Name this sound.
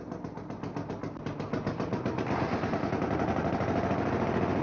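car engine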